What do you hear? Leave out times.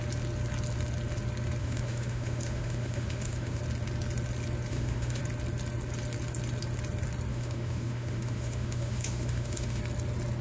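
A Takis-crusted mozzarella stick frying in a shallow pan of hot oil.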